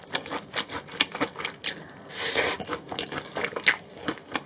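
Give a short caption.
A person eating close to the microphone: repeated biting, crunching and chewing of food.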